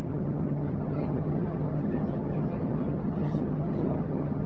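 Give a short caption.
Steady airliner cabin noise in flight: the low drone of the engines and rushing airflow heard from inside the cabin.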